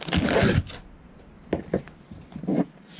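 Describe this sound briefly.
Foil Pokémon booster pack wrapper crinkling and being torn open.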